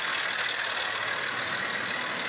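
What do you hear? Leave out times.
Model electric trains running on a layout: small motors whirring and wheels rolling on the track, with clicks over the rail joints in the first part.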